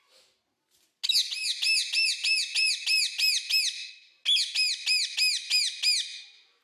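Rose-ringed parakeet screeching: two loud bouts of fast, repeated harsh calls, about three or four a second, with a short break between them, which the owner takes for the bird being angry. A fainter, lower falling call follows near the end.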